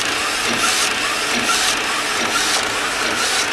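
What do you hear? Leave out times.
LogoJET inkjet printer printing, its print carriage shuttling back and forth in a steady, regular rhythm of passes.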